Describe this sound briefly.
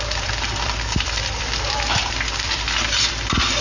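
Thin egg omelette frying in a little oil in a frying pan: a steady soft sizzle, broken by a few sharp clicks.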